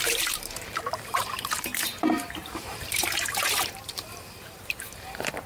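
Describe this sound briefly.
Water poured from a ladle over the inside of a freshly tinned copper pan and splashing into a bucket in a series of separate pours, as the pan is rinsed. Several sharp metal clinks of the ladle and pan ring out between the pours.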